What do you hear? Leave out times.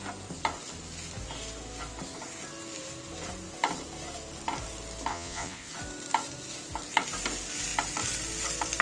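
Wooden spatula stirring and scraping fish scramble in a nonstick frying pan, with irregular knocks against the pan over a light sizzle of frying. Freshly added coriander and spring onions are being mixed through in the final stage of cooking.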